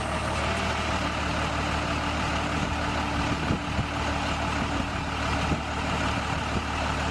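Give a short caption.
Cummins 5.9-litre inline-six diesel engine of a 1993 Freightliner FL70 truck idling steadily.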